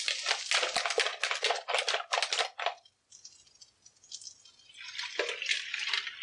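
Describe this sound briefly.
Butter sizzling and crackling in a hot frying pan, with sharp clicks as the pan is tilted about.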